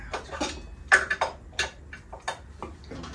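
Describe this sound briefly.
Metal parts and tools clinking and clicking as a motorcycle's rear wheel is handled: scattered light clicks.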